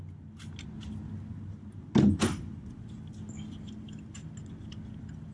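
Ratchet wrench clicking irregularly as a starter mounting bolt is unscrewed, with a louder metallic knock about two seconds in, over a low steady hum.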